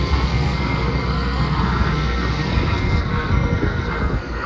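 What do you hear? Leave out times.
Jet engines of a Virgin Australia twin-jet airliner running at taxi power: a steady high whine over a low rumble.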